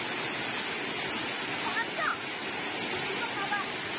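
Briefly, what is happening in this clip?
Waterfall pouring over rocks: a loud, steady rush of falling water.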